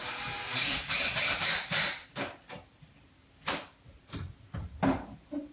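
Hands fitting a hook rack to a garage door: a brief rasp, then a run of short rasping strokes about three a second, then a few single scrapes and clicks spaced further apart.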